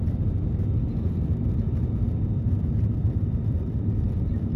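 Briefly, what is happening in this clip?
Cabin noise of an Airbus A320 moving along the runway: a steady low rumble from its jet engines and the airframe, heard from inside the cabin by the wing.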